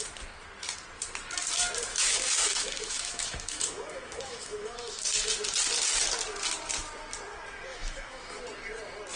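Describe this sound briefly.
Foil trading-card packs being torn open and their wrappers crinkled, with cards being handled.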